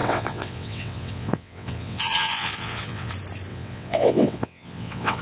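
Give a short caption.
Dry onion and garlic skins being peeled and snapped off by hand, with scattered small crackles and clicks and one brief louder rustle.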